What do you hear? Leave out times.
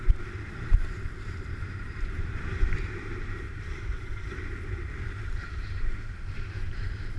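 Wind buffeting the microphone in a steady low rumble, over the rush and splash of water under a kiteboard riding through choppy water.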